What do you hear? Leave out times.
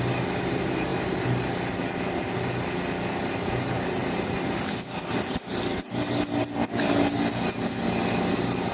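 Metal lathe running with a twist drill boring into a workpiece turning in the chuck: a steady machine hum.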